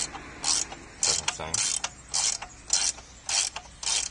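Ratchet wrench clicking in short repeated strokes, about two a second, as it turns a bolt on an aluminium motorcycle carrier.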